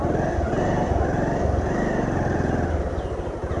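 Motorcycle engine running steadily with an even, rapid firing pulse as the bike is ridden along a street.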